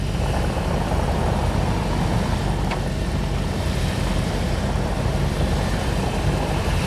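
UAZ Patriot's engine running under load as the SUV rocks forward and back in deep snow, stuck and packing down a track to drive out. The engine pulls a little harder between about a half and three and a half seconds in.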